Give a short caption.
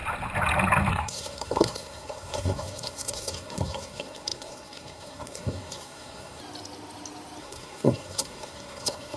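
Water splashing and dripping around a kayak being paddled.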